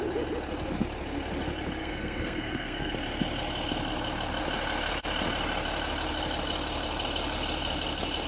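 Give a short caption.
ScotRail Class 156 Sprinter diesel multiple unit idling at the platform: a steady engine drone with a thin high whine over it.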